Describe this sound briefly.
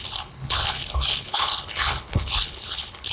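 Hands kneading soft, sticky bread dough in a glass bowl as olive oil is worked into it.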